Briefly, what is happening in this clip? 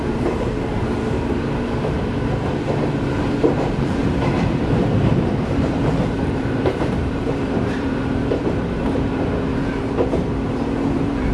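Inside a Jomo Electric Railway 700 series (ex-Keio 3000 series) resistance-controlled electric car, running between stations: a steady drone of motors, gears and wheels with a hum of several steady tones.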